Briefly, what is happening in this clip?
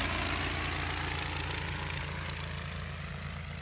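Powered parachute's engine and propeller running steadily as it flies past low.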